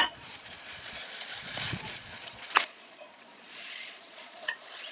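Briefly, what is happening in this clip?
Handling noise of camping gear being unpacked: nylon bags rustling and folded metal tent poles clinking.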